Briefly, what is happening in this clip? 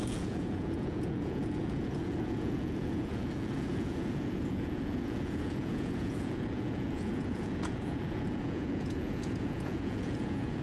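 Cabin noise of a Boeing 787-8 at takeoff: its GE GEnx-1B engines at takeoff thrust and the rush of air, a steady low rumble heard from a window seat over the wing, with a faint steady whine. The jet lifts off the runway and climbs.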